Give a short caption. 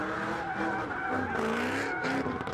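A car engine revving up and down over and over.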